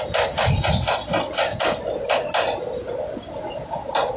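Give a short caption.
Light clicks and taps from hands working in the wiring of an opened air-conditioner unit.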